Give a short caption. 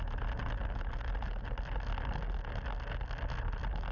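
Minibike's small engine running steadily under way, heard close from a camera strapped to the bike.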